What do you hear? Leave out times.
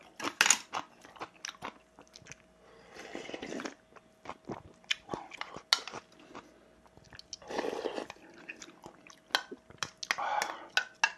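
A person eating: chewing and crunching vegetable side dishes and rice soaked in soup, with small clicks from a spoon and chopsticks and short noisy bursts of slurping.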